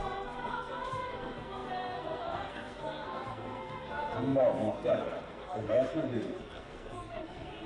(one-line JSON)
{"title": "1.Albergaria dos Doze, Leiria, Portugal. After the concert (by A.Mainenti)", "latitude": "39.91", "longitude": "-8.63", "altitude": "77", "timezone": "Europe/Berlin"}